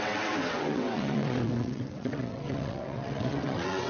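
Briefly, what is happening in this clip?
Honda Supra four-stroke single bored up to 200 cc with an oversized carburettor, revved hard.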